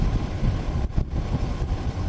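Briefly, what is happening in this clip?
Wind rushing over the microphone of a Honda CBR250R motorcycle cruising at steady speed, with the bike's single-cylinder engine running underneath.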